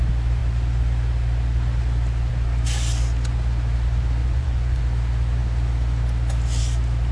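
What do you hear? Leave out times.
Steady low background hum.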